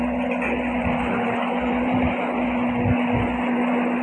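Speedboat engine running steadily under way, a constant droning hum with an uneven low rumble underneath.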